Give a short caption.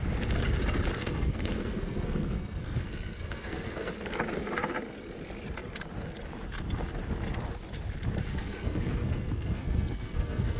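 Wind buffeting a rider's action-camera microphone during a fast mountain-bike descent, over the continuous rumble of knobby tyres rolling on a dry dirt trail. Frequent knocks and clicks from the Specialized Stumpjumper's chain and frame rattling over bumps.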